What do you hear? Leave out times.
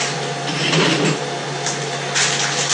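Crinkly rustling of packaging being handled in repeated bursts.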